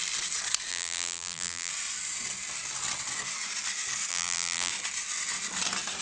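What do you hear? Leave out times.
Motorised Thomas and Percy toy engines running on plastic track, their small electric motors and gears whirring steadily, with frequent clicks and rattles.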